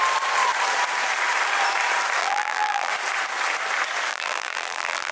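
A crowd applauding: many hands clapping steadily, with a few voices calling out over it.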